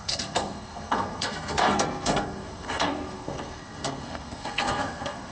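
Steel bandsaw blade of a Woodland Mills HM126 portable sawmill being handled back onto its band wheel: irregular metallic clicks and clanks, a few ringing briefly, the loudest about two seconds in.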